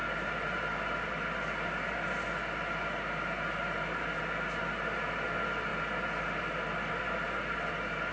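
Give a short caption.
Steady static hiss from a Galaxy DX 959 CB radio's speaker with no one transmitting, with faint steady whistling tones in the noise; this is open-channel band noise while the radio sits on a skip frequency.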